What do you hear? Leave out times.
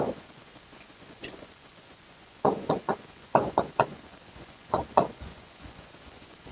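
Writing on a board: faint, irregular clusters of short taps and knocks, some bunched closely, with brief gaps between.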